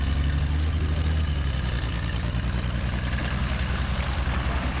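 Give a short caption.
Polish TKS tankette's engine running steadily with a low, even rumble as the small tracked vehicle drives and turns.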